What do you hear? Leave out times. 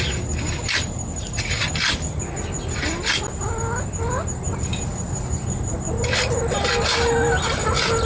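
Chickens clucking and murmuring in short low notes as they scratch and peck in loose compost, with about ten sharp clicks scattered through.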